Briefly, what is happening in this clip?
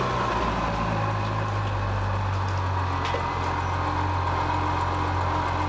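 Bentley's engine just after starting.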